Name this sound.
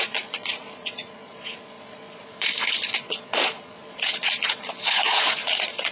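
foil wrapper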